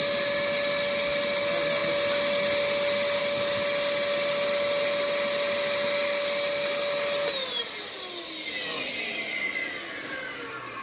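Vacuum cleaner running steadily with a high whine as the hose sucks spiders off the washer. It is switched off about seven and a half seconds in, and its pitch falls as the motor winds down.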